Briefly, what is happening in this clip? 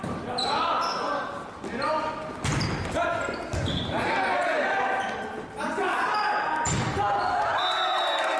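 Volleyball rally in a gymnasium.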